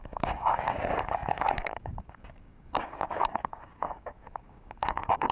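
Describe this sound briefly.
Rustling and sharp knocks close on the microphone, in three bursts.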